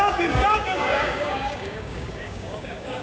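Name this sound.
shouting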